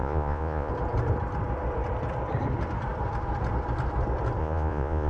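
Vintage John Deere tractor engine pulling a wagon, running steadily at a constant speed with a low, even chugging rhythm.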